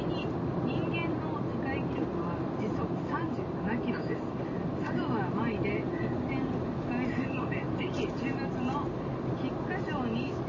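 A talk-radio voice plays over the steady drone of a car driving in town, heard from inside the car.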